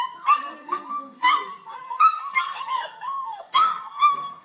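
Several border collie puppies whining and yipping, a quick run of short high-pitched cries, about two a second, some overlapping.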